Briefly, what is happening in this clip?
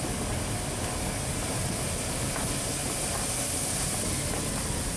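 Car driving along a forest road, heard from inside the cabin: a steady low rumble of engine and tyres, with a few faint knocks.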